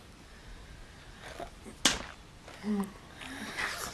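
A person in distress: a sudden loud gasp about halfway through, then short whimpering voice sounds near the end.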